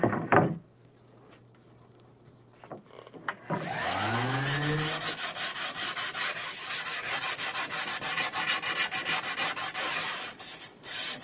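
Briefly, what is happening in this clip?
Sandpaper rubbing over the wooden deck of a longboard.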